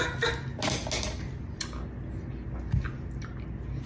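About half a dozen light clicks and taps, bunched in the first second or so with a last one near three seconds in, over a low steady hum.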